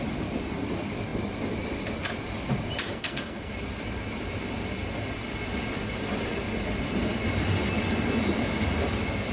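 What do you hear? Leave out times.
Ride noise of a passenger train heard from on board: the coach wheels rumble steadily on the track and clack over rail joints, with a faint steady high wheel squeal.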